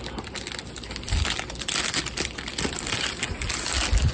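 Clear plastic wrap crinkling and crackling as it is peeled off a rolled canvas by hand, in irregular bursts that are loudest about two seconds in and near the end.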